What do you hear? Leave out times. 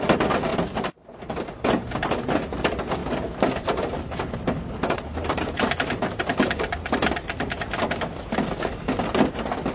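Rain pattering on the truck's roof and windshield, heard from inside the cab as a dense, even spatter of small drops.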